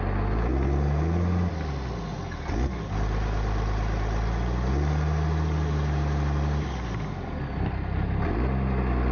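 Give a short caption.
New Holland 7840's six-cylinder turbo diesel running through a straight-pipe exhaust, heard close to the exhaust stack. The tractor pulls steadily, with the revs sagging and picking back up several times.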